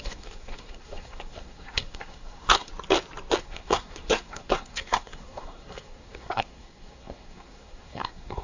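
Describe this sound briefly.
Close-miked eating of spicy tteokbokki with rice cakes, flat glass noodles and Vienna sausages: a steady run of wet chewing clicks and mouth smacks.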